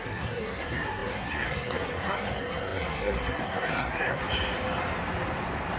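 Amtrak Pacific Surfliner bilevel passenger cars rolling slowly past, their steel wheels giving a high, steady squeal on the rails that rises slightly in pitch about four and a half seconds in, over the running rumble of the train.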